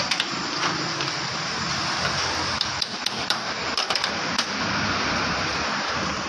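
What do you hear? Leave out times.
Scattered sharp metal clicks and taps of hand tools on a power window motor's gear housing, over a steady mechanical background noise.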